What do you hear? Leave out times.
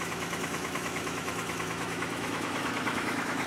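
Long 350 farm tractor's diesel engine running just after a cold start, with a knocking diesel clatter that a phone camera's microphone exaggerates.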